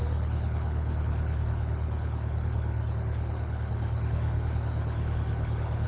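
Narrowboat's diesel engine running steadily, a low, even, pulsing drone.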